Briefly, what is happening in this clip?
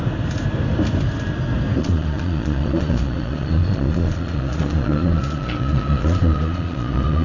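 Vityaz-M (71-931M) low-floor tram running, heard from the driver's cab. There is a steady rumble of wheels on rail with frequent sharp clicks.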